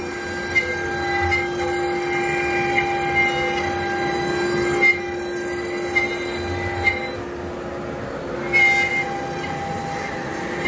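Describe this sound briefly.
Home-built CNC router engraving hardboard: the spindle and Nema34 servo motors whine in several steady tones over the steady running of a dust collector, the tones stepping slightly in pitch as the axes move, with a few short louder moments.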